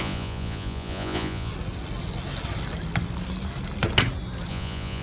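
BMX bike riding on a concrete skatepark: a low steady background of tyre rolling and outdoor noise, with a few short sharp clacks of the bike against the concrete, the loudest a double knock about four seconds in.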